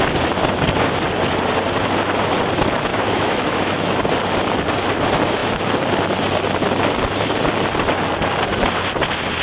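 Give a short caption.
Steady rush of wind buffeting the microphone on a moving motorboat, mixed with churning wake water and the boat engine's low, steady hum underneath.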